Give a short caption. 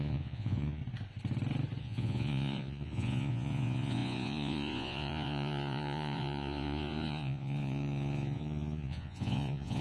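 Small motorcycle engine of a home-built three-wheeled cargo trike running under load with a rider and a standing passenger aboard.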